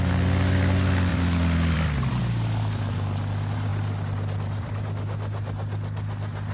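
Gyrocopter's engine and pusher propeller running on the ground. The pitch drops as it is throttled back just after the start and again about two seconds in, holds steady at low throttle, then rises near the end as power comes back on.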